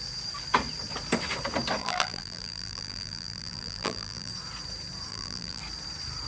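A steady high insect buzz, with a handful of light knocks and clatters about a half to two seconds in and one more a little later, as a person climbs onto the seat of a small mud-caked tractor.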